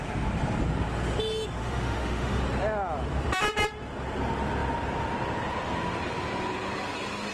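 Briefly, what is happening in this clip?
Heavy road traffic with large intercity buses running close by, engine noise under a steady high whine.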